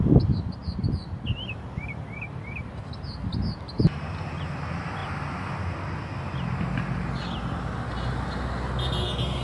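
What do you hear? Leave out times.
Road traffic: a steady rumble of passing vehicles.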